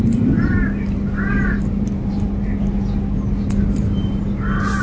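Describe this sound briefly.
Crows cawing.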